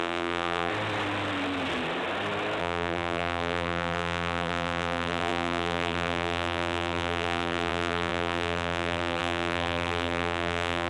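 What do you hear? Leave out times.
Yamaha SuperJet stand-up jet ski engine running under way. Its pitch dips and rises several times as the throttle is eased and opened.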